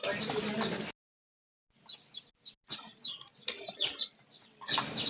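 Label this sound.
bird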